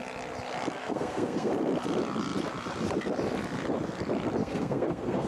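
Wind buffeting the microphone outdoors: an uneven, gusting noise with no clear engine tone.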